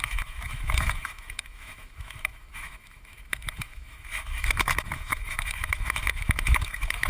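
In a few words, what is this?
camera handling noise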